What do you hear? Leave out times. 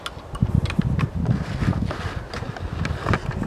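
Scattered light clicks and knocks of a wooden catapult being handled while its cup is loaded, over an uneven low rumble.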